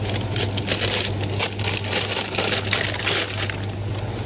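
Plastic frozen-food bags of berries crinkling and rustling as they are handled and pulled off a freezer shelf, in a quick run of crackles that thins out near the end. A steady low hum runs underneath.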